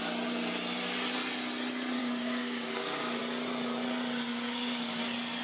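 Chevrolet Silverado diesel pickup engine running flat out under heavy load as it pulls a weight-transfer sled, a steady high drone that holds its pitch over a wide rushing hiss.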